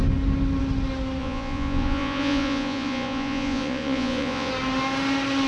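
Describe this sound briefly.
Claas Jaguar 940 forage harvester chopping grass: a steady high mechanical whine over the engine running under load.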